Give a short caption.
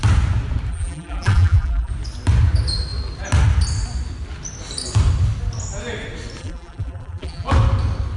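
Basketball bouncing on a gym floor during play, with many short sharp thuds echoing in a large hall, mixed with players' voices.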